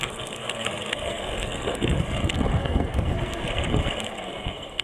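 Small wheels rolling over rough asphalt, a steady rumble with scattered clicks and rattles, heavier from about two to four seconds in.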